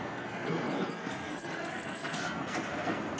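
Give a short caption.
Two garbage trucks drive past one after the other, each diesel engine swelling as the truck approaches and fading as it goes by. Brief high-pitched squeaks sound as each truck passes.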